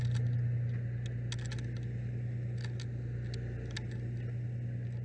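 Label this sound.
truck engine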